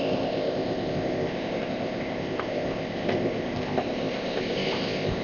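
Steady rushing of a rocky mountain stream running over small cascades, with a few faint clicks past the middle.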